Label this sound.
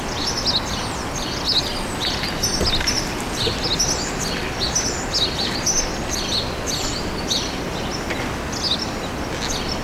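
crossing bell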